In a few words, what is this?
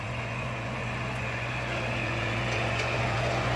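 tractor engine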